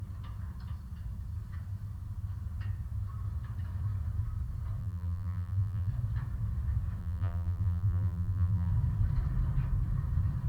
contact mic on the metallic fence